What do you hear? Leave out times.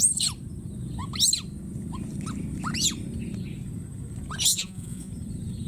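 Baby macaque calling.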